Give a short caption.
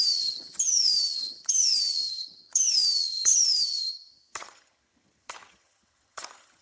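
Small 25-shot comet battery firing: a string of sharp shots, several of them joined by a loud whistle falling in pitch.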